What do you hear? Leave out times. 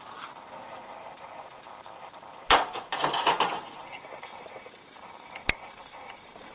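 Metal street name signs knocking and clanking against each other as they are flipped through one by one.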